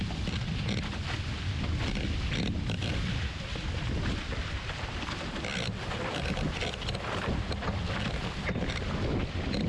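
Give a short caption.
Steady wind buffeting the microphone over rushing water, as when out on the water in a sailing boat.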